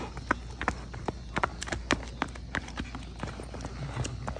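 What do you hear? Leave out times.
Paso Fino gelding's hooves on asphalt in its quick, even four-beat gait.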